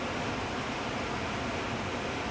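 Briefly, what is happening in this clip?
Dam spillway discharge: water shooting from open crest gates and falling down the concrete face, a loud, steady rush of falling water.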